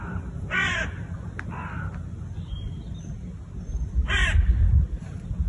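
A crow cawing four times, with loud caws about half a second in and again just past the middle and two fainter ones between. A low rumble runs underneath and grows stronger in the second half.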